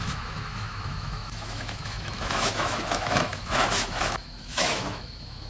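Cement powder poured from a paper sack onto a sand pile, with the sack rustling and sliding: several short, noisy bursts about halfway through, then quieter.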